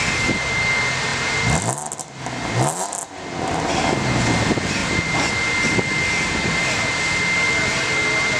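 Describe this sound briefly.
Car engines running, over a steady loud roar with a thin high whine held for most of the time.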